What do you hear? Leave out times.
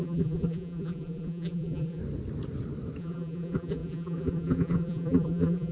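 Small wood campfire crackling, with scattered sharp pops and ticks over a steady low rumble.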